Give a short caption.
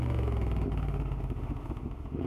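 Royal Enfield Interceptor parallel twin, bored out to 865cc and running high-flow headers and mufflers, under way.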